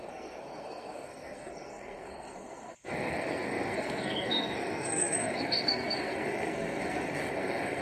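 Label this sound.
frying oil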